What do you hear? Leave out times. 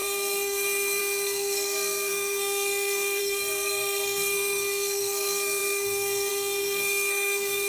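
Small electric rotary grinder grinding down an iPhone 7 logic board: a steady, even motor whine, with three short bursts of high scratching as the bit bites into the board.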